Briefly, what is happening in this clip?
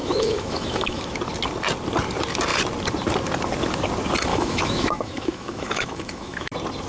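Close eating sounds: slurping and sucking at shellfish and stew, with frequent sharp clicks and clacks of sea-snail shells and chopsticks against each other and the cast-iron cauldron lid.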